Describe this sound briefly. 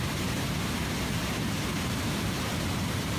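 Steady rushing of flash-flood water: a normally dry creek running as a wide, muddy torrent, mixed with heavy rain.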